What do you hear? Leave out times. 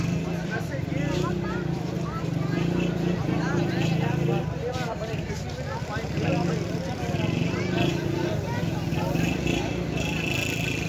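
Crowd chatter: many people talking at once in a packed pedestrian street, over a steady low hum.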